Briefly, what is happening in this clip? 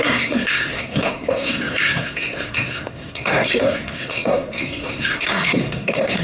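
A metal spoon stirring and scraping in a stainless steel bowl, tossing grated vegetables and roasted peanuts, with an irregular run of clinks and scrapes.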